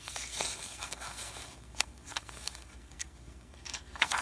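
Soft rustling of paper pages and card tags in a handmade journal being handled, with a few light clicks and taps.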